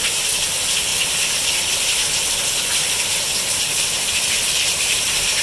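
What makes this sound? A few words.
rain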